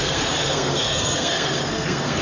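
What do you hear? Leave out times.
SANY SY225 hydraulic excavator working under load, its diesel engine and hydraulics running steadily while broken rock clatters and scrapes against the steel bucket and truck bed. Brief high squeals come and go over the din.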